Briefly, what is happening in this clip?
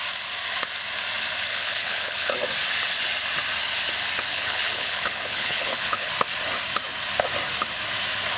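Sliced garlic frying in hot oil in a metal wok.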